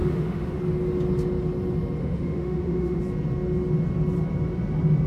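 Airbus A320's IAE V2500 turbofan engines heard from inside the cabin on the ground: a steady low hum with a whine whose pitch creeps slowly upward, growing louder near the end as the engines spool up.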